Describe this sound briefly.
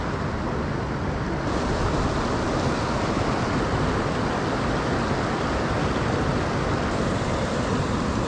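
Fast mountain stream rushing over boulders, a steady loud rush of whitewater.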